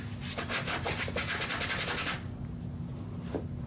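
Brush scrubbing a Vans sneaker in rapid back-and-forth strokes, about eight to ten a second. The scrubbing pauses a little past halfway and starts again at the very end.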